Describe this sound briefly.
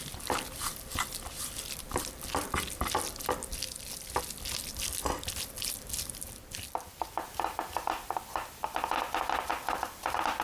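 Kitchen knife chopping vegetables on a cutting board in quick, even strokes.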